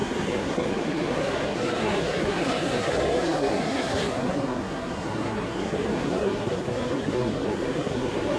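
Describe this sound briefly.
Ocean surf.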